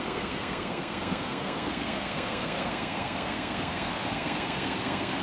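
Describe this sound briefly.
Waterfall pouring over rocks close by: a steady rush of falling water.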